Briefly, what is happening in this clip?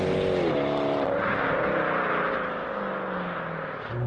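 Supercharged V8 sports cars accelerating hard at full throttle: the exhaust note climbs in pitch and drops back at each upshift.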